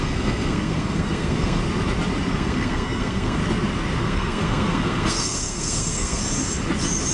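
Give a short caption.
JR 285 series electric sleeper train running at speed, its wheels rumbling and clattering on the rails.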